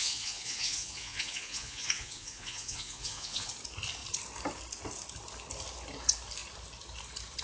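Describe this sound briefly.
Diced raw potatoes going into hot vegetable oil in a frying pan.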